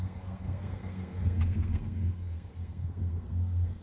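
Low, steady rumble of a gondola cabin riding along its cable, growing louder about a third of the way in.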